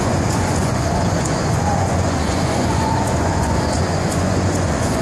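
Steady outdoor background noise, mostly a low rumble, with a couple of faint short tones near the middle.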